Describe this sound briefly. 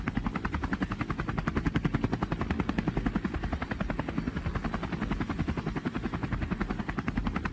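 Helicopter in flight, its rotor beating in a fast, steady chop.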